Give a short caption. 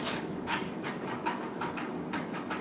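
Oiled pumpkin seeds being pushed and spread by hand over parchment paper on a pizza pan: a quick, irregular run of rustles and little clicks as the seeds slide and the paper crinkles.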